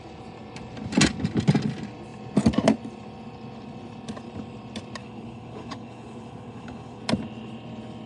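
Small electric motor of a rotating disco light whirring steadily, broken by two bursts of clattering knocks about a second and a half and two and a half seconds in, and one sharp click near the end.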